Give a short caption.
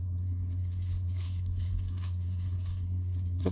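Plastic and paper wrapper rustling and crinkling as butter is unwrapped and handled.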